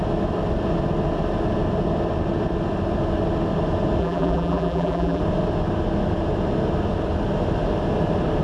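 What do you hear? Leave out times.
Single-engine light aircraft's piston engine and propeller running steadily in flight, heard from inside the cockpit as an even drone with several steady tones over a low rumble.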